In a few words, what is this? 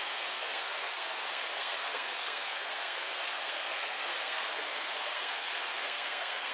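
creek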